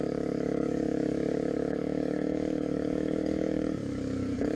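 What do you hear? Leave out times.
Suzuki dual-sport motorcycle engine running at low, steady revs while riding slowly over a grassy trail.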